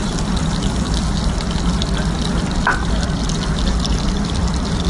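Liquid poured from a small steel saucepan over a plate of sliced steak: a steady hiss, with one short clink about three seconds in.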